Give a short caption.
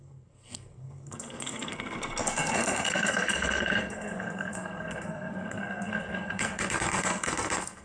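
Marbles rolling down a carved wavy HABA wooden slope, a rapid clicking clatter that comes in three bursts.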